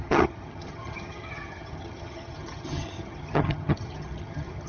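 Hot milk being poured from a steel tumbler into a pan of cooked moong dal and jaggery syrup. Over the faint pouring, a sharp metal knock about a third of a second in, the loudest sound, and two more knocks about three and a half seconds in, as the tumbler is handled.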